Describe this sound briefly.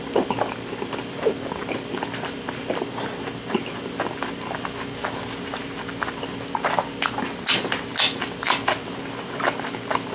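Close-up chewing, with irregular sharp crunches and clicks in several clusters, of crisp battered sweet-and-sour pork (tangsuyuk), over a faint steady hum.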